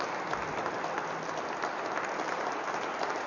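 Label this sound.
applause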